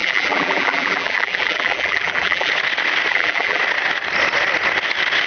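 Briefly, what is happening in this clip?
Steady rush of wind and vehicle noise from riding along a road.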